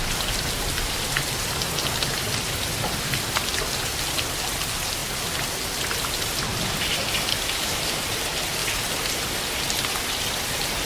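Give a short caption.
Steady rain falling: an even hiss with faint, scattered drop taps.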